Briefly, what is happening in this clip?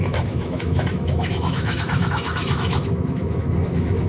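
Electric toothbrush running steadily while brushing teeth, its buzz mixed with the scrub of bristles in the mouth.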